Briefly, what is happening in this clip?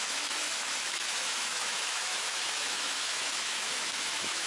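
Park fountain jets splashing into their pool.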